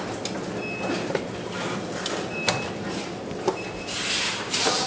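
Power-bank assembly-line workroom noise: a steady hum of equipment with short high beeps about every one and a half seconds and scattered small clicks, then a burst of hiss about three and a half seconds in.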